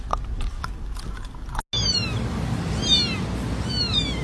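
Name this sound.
kitten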